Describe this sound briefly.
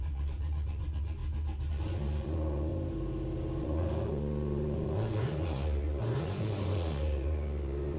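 6.0 L LS V8 running rich but now firing on all eight cylinders after three dead fuel injectors were replaced.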